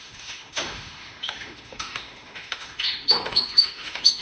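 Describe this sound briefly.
Red factor canaries in a cage giving short, scattered chirps, with wings fluttering and light knocks as they hop and land.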